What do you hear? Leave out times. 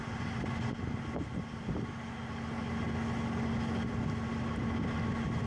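Diesel engine of a harbour tug running steadily, a low, even hum, with a few scattered knocks.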